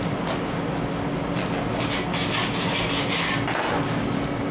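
A long kitchen knife sawing back and forth through a crusty Italian roll sandwich: a repeated rasping crunch of the crust, with a louder scrape near the end as the blade gets through. A steady low hum runs underneath.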